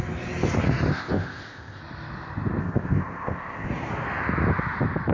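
Steady buzzing drone from parked passenger coaches, swelling about four seconds in, under gusts of wind buffeting the microphone, which are the loudest sound.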